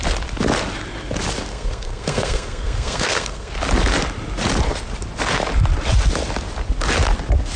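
Walking footsteps on frosty, snow-dusted grass, a steady step about every 0.8 seconds.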